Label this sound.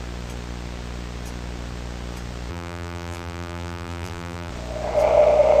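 clock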